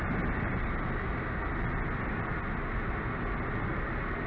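Steady road and engine noise heard inside a Hyundai i30 estate driving slowly.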